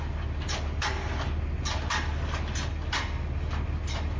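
Aluminium extension ladder being extended by its hauling line: irregular sharp metal clanks and clicks as the sliding section runs up the rungs, over a steady low hum.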